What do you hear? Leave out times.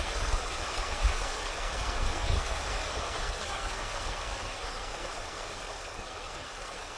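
A small moorland stream running, a steady rush and trickle of water.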